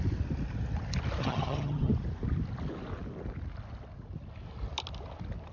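Wind buffeting the phone microphone in a low rumble, stronger in the first half and easing off later, over shallow seawater splashing as a hand reaches in among the shells. A brief sharp click comes near the end.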